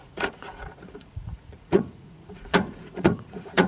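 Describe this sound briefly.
Repeated sharp clicks of a lawn tractor's red PTO switch knob being pulled and pushed.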